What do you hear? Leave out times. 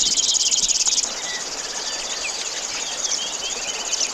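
Grass insects chirring in a steady, high, fast-pulsing buzz.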